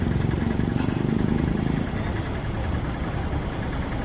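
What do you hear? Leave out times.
Large diesel lorry engine running as the truck manoeuvres.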